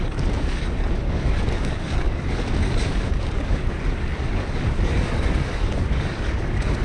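Wind rushing over the microphone, with the low rumble and light rattling of a mountain bike rolling down a rough dirt track.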